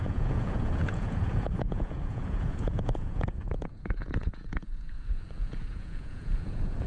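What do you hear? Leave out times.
Wind noise on the microphone of a mountain bike riding down a dirt road, with the tyres rumbling over the loose surface and frequent short rattles and knocks from the bike over bumps.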